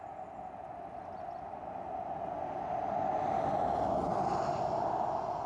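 A road vehicle passing by, growing louder to a peak a little past halfway and then fading away.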